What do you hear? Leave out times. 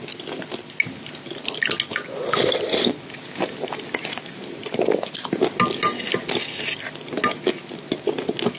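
A person chewing and crunching food, with irregular sharp crunches and smacks.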